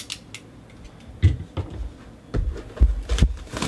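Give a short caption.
Hands handling and opening sealed trading-card boxes: a run of cardboard taps, clicks and scraping.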